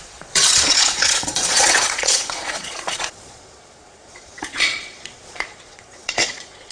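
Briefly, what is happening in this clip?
A metal pasta server clinking and scraping against an enamelled pot and a serving plate as pasta with clams is lifted out and plated. There are scattered clinks.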